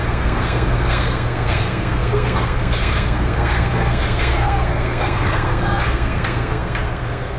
Beitou, Taipei - In the restaurant
In the restaurant, Sony PCM D50 + Soundman OKM II